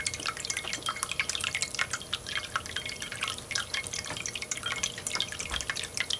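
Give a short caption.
Cats crunching dry kibble from a bowl.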